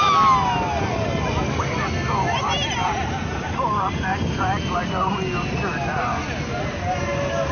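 Riders on the open Radiator Springs Racers ride vehicle whooping and cheering at speed, over a steady rush of wind and track rumble. A loud whoop falling in pitch comes right at the start, followed by several overlapping shouts.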